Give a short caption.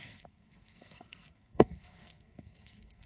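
Large cleaver cutting down through crisp-skinned stuffed chicken and vegetables on a wooden board.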